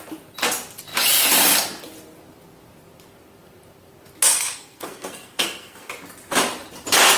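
Cordless drill with an Allen bit running in a short burst and then for about a second, backing out a 4 mm Allen-head bolt. Later comes a series of separate metal knocks and clunks, the loudest near the end, as the loosened aluminium plate is worked free.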